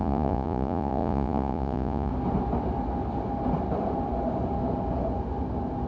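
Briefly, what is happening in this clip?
Yokohama Municipal Subway 3000A train running at a steady speed.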